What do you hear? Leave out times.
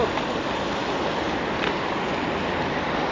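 Wind buffeting the microphone and rolling noise of a bicycle ride over pavement.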